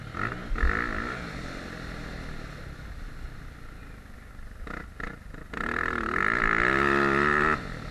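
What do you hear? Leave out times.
Motocross bike engine heard on board during a lap.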